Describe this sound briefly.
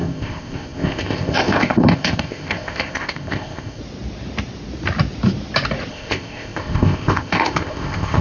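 LEGO bricks clicking and tapping against each other as a LEGO puzzle box is handled and its pieces moved: scattered, irregular small plastic clicks.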